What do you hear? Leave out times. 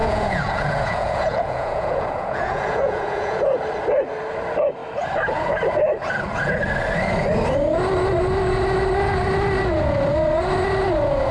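Traxxas UDR radio-controlled truck driving over grass, heard from a camera on board. Its brushless electric motor and drivetrain whine rises and falls in pitch again and again as the throttle comes on and off, over a steady rumble of tyres and chassis.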